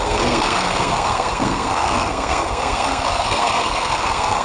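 Carrera Servo slot cars running on a plastic track: a steady, loud mechanical whir.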